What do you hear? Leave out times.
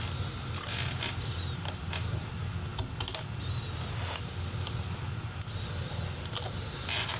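Irregular small clicks and taps of fingers freeing connectors and handling a laptop motherboard and its plastic chassis, over a steady low hum.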